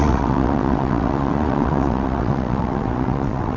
Tyrševa ulica, Gregorčičeva ulica, Maribor, Slovenia - corners for one minute
one minute for this corner - tyrševa ulica and gregorčičeva ulica